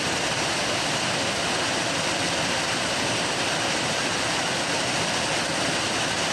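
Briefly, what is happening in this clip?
Water pouring over a concrete weir spillway into the pool below.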